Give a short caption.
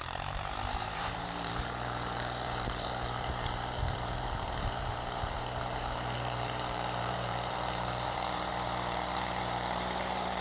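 International 453 tractor's four-cylinder diesel engine running steadily under load while pulling a plough, slowly getting louder as it comes closer.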